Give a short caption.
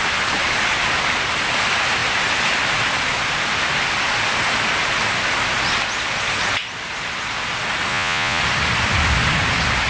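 Steady heavy rain falling on forest vegetation in a storm, an even hiss.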